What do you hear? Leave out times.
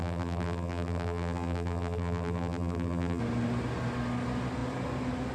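1949 Land Rover Series I's standard 1.6-litre four-cylinder petrol engine running on a rolling-road dyno, together with the noise of the dyno rollers.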